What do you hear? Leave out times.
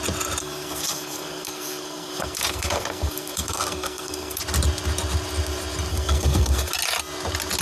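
Several sharp metal taps.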